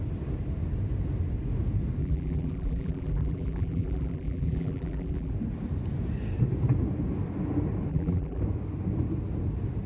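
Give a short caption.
Wind and heavy rain of a thunderstorm, the wind buffeting the microphone in a loud, steady low noise.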